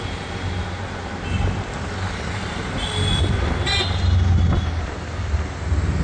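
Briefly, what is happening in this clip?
Auto-rickshaw engine and road noise heard from inside the open cab, swelling and easing as it speeds up and slows in traffic. Short horn toots from the surrounding traffic sound several times.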